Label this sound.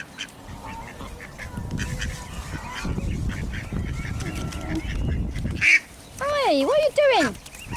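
geese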